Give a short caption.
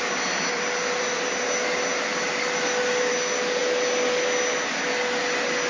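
A Hoover Power Scrub Deluxe carpet cleaner running on a hard floor with its hard-floor adapter fitted. Its suction motor makes a loud, steady rush of air with a constant whine as it washes the wet floor and picks up the solution.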